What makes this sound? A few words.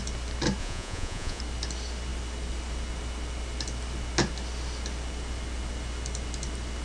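computer mouse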